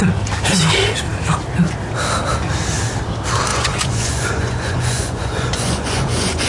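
A man's heavy, laboured breathing, with a few short gasps in the first two seconds, over a steady low hum.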